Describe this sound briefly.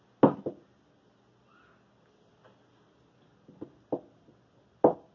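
Parts of a cut-open car oil filter (steel canister, end plate, filter element) being handled and set down on a metal workbench: a handful of separate sharp metal knocks and clinks.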